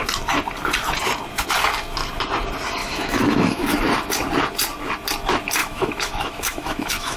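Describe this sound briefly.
Close-up crunching and chewing of a block of compacted crushed ice topped with strawberries: a dense run of sharp crackles as the ice breaks between the teeth.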